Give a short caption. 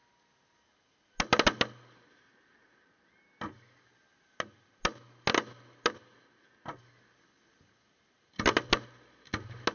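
Fireworks display: aerial shells going off in sharp bangs, each with a low boom.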